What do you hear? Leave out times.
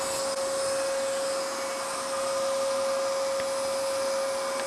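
Jobsite table saw running with a steady whine while its blade cuts into an MDF board that is lowered onto it in plunge cuts and fed forward in short climb cuts to pencil stop lines.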